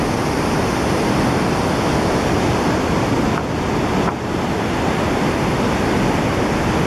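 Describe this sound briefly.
Mountain river in full flow, the Baspa rushing in whitewater rapids over and around boulders: a loud, steady rush of water.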